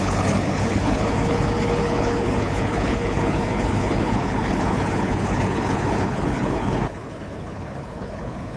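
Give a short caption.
Mahindra Balkar tractor-mounted combine harvester cutting rice.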